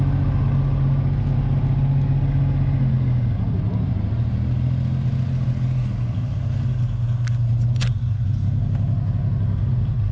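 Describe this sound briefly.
1965 Chevrolet Corvair's air-cooled flat-six engine running, its revs shifting up and down.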